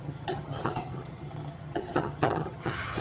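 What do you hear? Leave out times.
Steel spoon stirring thick jaggery syrup in a stainless steel pot, clinking and scraping against the metal sides and bottom in irregular strokes.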